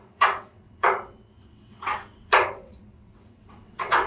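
Four short, sharp knocks and clicks of a beer line's connector being pushed and tightened onto the plastic tap of a cask.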